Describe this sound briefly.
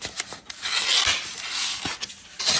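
Kraft cardboard and paper packets of a screen-protector kit being handled and pulled apart.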